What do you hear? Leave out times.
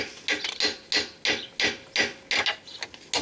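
A hammer striking the steel steering knuckle of a Peugeot 206 to seat the lower control arm's ball joint. It gives sharp metallic blows.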